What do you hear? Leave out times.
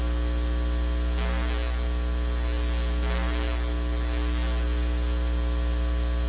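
Steady electrical mains hum with a long stack of overtones, as from an idle sound system.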